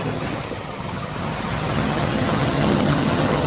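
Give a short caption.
Heavy storm surf breaking on the shore.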